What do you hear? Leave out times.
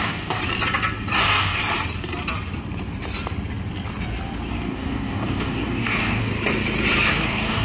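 Steel shovels scraping and scooping gravel and soil off a paved surface.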